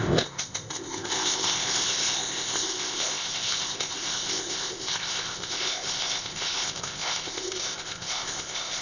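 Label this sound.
welding arc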